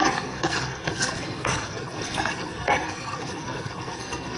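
A spatula knocking and scraping against a non-stick kadhai while stirring a thickening milk-powder peda mixture: a handful of irregular clicks, the loudest about three seconds in.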